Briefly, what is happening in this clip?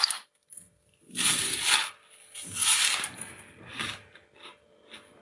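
Freezer frost crunched between teeth: a stream of sharp, crisp crunches.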